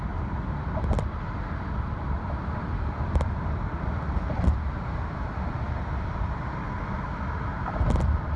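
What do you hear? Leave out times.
Road noise of a car driving at highway speed, heard inside the cabin: a steady low tyre and engine rumble, broken by scattered short knocks.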